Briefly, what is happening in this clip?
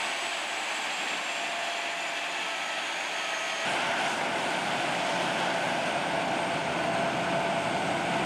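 Albach Diamant 2000 self-propelled wood chipper running under load, chipping brushwood and conifer branches fed through its rollers: a loud steady mechanical din with a high whine that slowly rises and falls.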